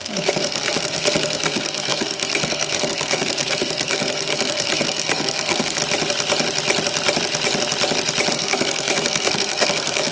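Juki DDL-900B industrial lockstitch sewing machine running at a steady speed with a ruffler presser foot attached, its rapid even stitching rhythm pleating a ribbon with a pleat every four stitches.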